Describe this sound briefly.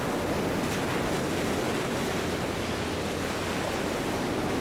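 Ocean surf.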